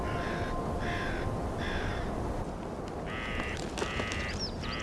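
Crows cawing: a steady series of short harsh caws, about one every three-quarters of a second, then after a short pause three longer caws. A few high, thin chirps come near the end.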